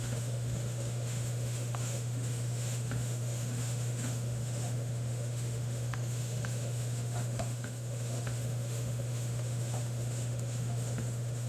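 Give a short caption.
Kimchi fried rice sizzling in a frying pan while it is stirred and scraped with a wooden spatula and a metal spoon, with frequent light ticks of the utensils against the pan. A steady low hum runs underneath.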